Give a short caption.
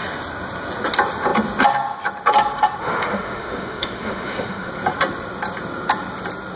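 Metal parts of a car's rear disc brake being handled: scattered clicks, clinks and scrapes as the brake caliper is worked loose from its bracket by hand.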